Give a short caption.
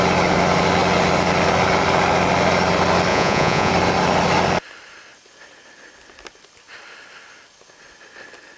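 Snowcat's diesel engine running steadily under heavy wind noise, heard from aboard the cat.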